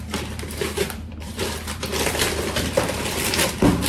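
Plastic grocery packets crinkling and rustling as they are handled and moved aside, with a small click and then a sharp knock near the end as one is set down.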